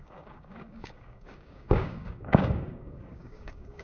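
Two shotgun shots, about two-thirds of a second apart.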